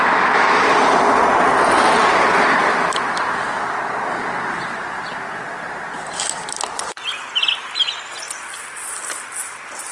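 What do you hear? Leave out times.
A vehicle passing by.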